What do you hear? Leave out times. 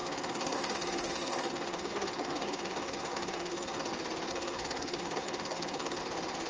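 A film projector running: a steady mechanical whir and clatter with a constant hum underneath.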